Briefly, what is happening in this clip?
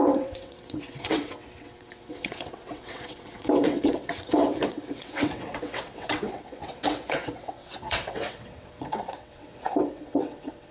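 Scattered clicks, knocks and light clatter of hard plastic and metal parts handled and pushed into place as a motorcycle's igniter unit is fitted by hand around the battery cage, in short clusters with pauses between.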